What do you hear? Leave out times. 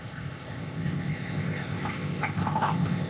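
Light metallic clicks and taps as the cast-iron body, caps and fittings of a hydraulic control valve block are handled, a few scattered strikes.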